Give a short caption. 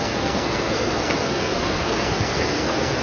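Steady, even rushing of the Mlamala (Silver) waterfall close by.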